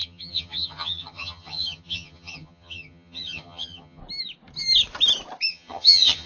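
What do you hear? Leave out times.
Native chicks about a month old peeping loudly and repeatedly, with clucking, as they are caught by hand and separated from their mother hen into a wire cage.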